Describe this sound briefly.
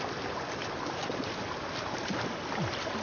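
Shallow floodwater splashing and sloshing as a hand gropes for catfish inside a bamboo plunge-basket fish trap, with a steady trickle of moving water and many small splashes.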